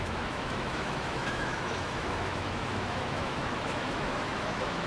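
Steady hiss of rain and traffic on wet streets, with no single sound standing out.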